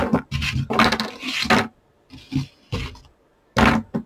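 A round paint mixing palette being slid across a drawing board, scraping and rubbing for about two seconds, followed by a sharp knock near the end as something is set down.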